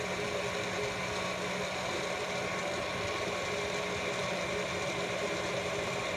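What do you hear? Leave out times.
Magic Bullet blender motor running steadily at full speed, its blade churning a thick smoothie in the cup pressed down onto the base.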